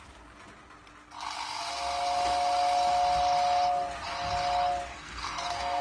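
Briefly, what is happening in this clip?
Lionel O gauge toy train whistle sounding a steady two-note chord.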